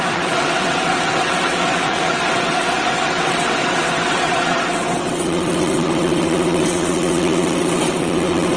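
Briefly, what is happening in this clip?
5-gallon bottle rinsing, filling and capping machine running.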